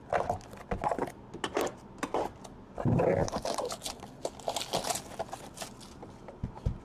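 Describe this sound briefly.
A cardboard trading-card hobby box and its foil packs being handled and opened: a run of sharp clicks, knocks and crackles of cardboard and wrapper.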